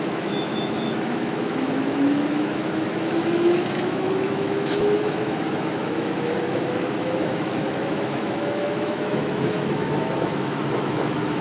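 Former Keio 3000-series electric train pulling away, heard from inside the car: the traction motors' whine rises steadily in pitch as the train accelerates, over a steady running rumble, with a few light clicks.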